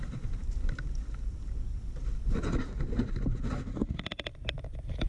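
Wind rumbling on the microphone, with a quick run of small clicks and taps near the end.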